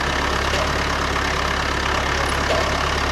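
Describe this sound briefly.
Farm tractor engine running steadily under load as it pulls a woven-wire fence tight with a stretcher bar.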